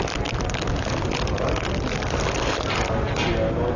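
Plastic Moon Pie wrappers crinkling as packages are handled and one is pulled from the shelf: a run of small crackles that thins out near the end.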